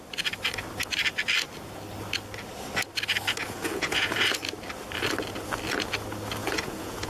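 Footsteps scuffing and crunching irregularly along a dry dirt trail, with brief scraping rustles, over a faint steady low hum.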